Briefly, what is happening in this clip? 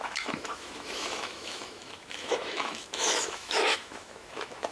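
A person biting and chewing a falafel wrap close to the microphone: a steady run of short, irregular crunching and mouth sounds.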